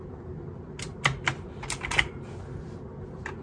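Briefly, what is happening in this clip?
Keys of a Pictek PC244A mechanical keyboard being pressed.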